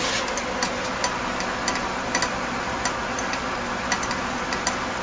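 Tabletop herb steam distiller running mid-distillation: irregular sharp ticks and crackles, several a second, over a steady hum.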